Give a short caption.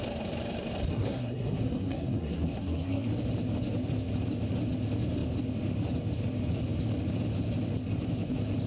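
NHRA Pro Stock drag car's 500-cubic-inch naturally aspirated V8, heard from inside the cockpit, running loudly and steadily with the car standing still.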